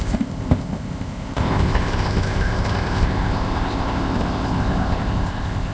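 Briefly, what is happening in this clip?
Diesel engines of a JCB 3DX backhoe loader and farm tractors running steadily, the engine note changing abruptly several times.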